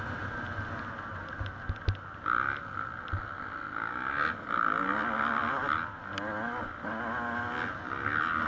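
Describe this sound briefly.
Dirt bike engine running under the rider, its pitch rising and falling as the throttle opens and closes around the motocross track, with a few sharp knocks from the bike going over bumps.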